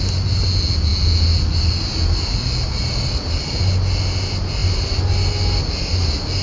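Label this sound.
insects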